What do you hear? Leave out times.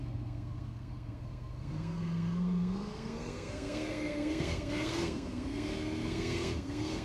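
Engine of a Formula Offroad street-legal-class jeep running steadily at low revs.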